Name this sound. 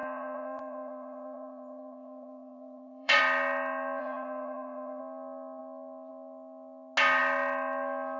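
temple bell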